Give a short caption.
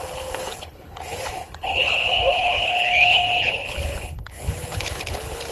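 The small electric motors of a toy remote-control bulldozer whine as it drives and works its bucket, the pitch rising and falling.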